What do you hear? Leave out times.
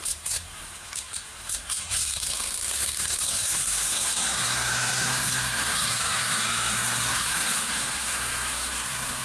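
Ford 6610 and 6600 tractors' three-cylinder diesel engines working under load through loud exhaust pipes while pushing rocky dirt with a front blade.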